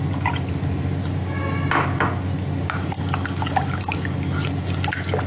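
Spoon clinking and scraping against a glass mixing bowl as thick yogurt is tipped in from a plate and stirred into gram-flour batter, with soft wet sloshing and a brief squeak about two seconds in.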